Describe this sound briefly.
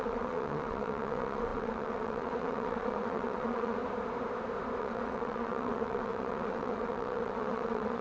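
A swarm of honeybees buzzing over and around an open swarm box, a steady, even hum of many bees.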